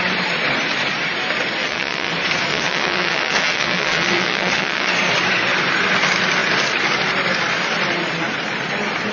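Three-rail model trains running around a layout, a steady rolling rattle and hiss of wheels on metal track, amid the background hubbub of a busy hall.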